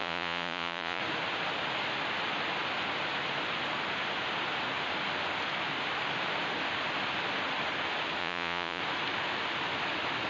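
Torrential rain pouring down steadily onto plants and potted soil, an even hiss with no let-up.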